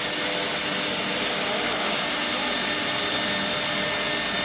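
OMNI 1530 ATC CNC router with a saw-blade head, running with a steady whine over a loud hiss.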